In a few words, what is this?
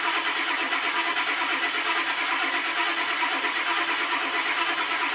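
engine starter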